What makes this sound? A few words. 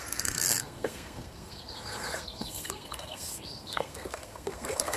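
birds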